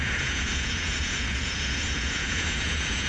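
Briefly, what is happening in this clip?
Motorcycle riding along a paved road: steady wind rush and road noise on the camera microphone, with a low rumble beneath.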